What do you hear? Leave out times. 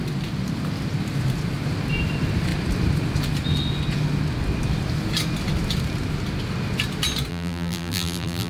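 A bundle of metal swords clinking and clanking as it is handled, in scattered sharp clicks, over a steady low rumble like traffic noise.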